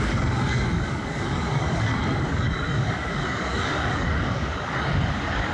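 Embraer 190's two General Electric CF34-10E turbofan engines at takeoff power as the jet accelerates down the runway: loud, steady rushing jet noise with a high whine held throughout.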